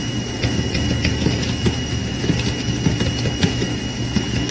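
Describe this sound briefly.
Light, irregular clicking of typing on a computer keyboard, over a steady low hum.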